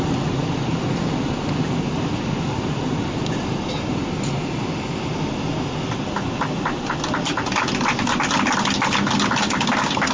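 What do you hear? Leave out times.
Steady low rumble inside the cabin of a Boeing 777-300ER rolling down the runway after landing.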